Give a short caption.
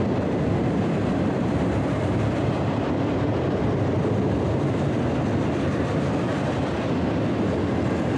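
A freight train of double-stacked garbage containers on well cars rolling past at steady speed: a loud, even noise of steel wheels running on the rails.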